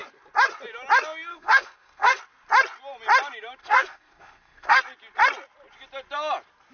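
Protection dog barking in a steady run of loud guard barks, about two a second, a dozen or so with a short break about four seconds in, aimed at a decoy in a bite suit.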